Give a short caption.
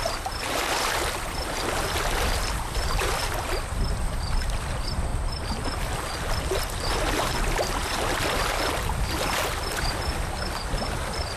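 Water swishing and gurgling around a small boat moving slowly through calm water.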